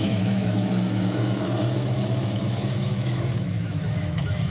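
Engines of a pack of vintage dirt-track race cars running at speed around the oval, a steady engine drone that eases slightly near the end.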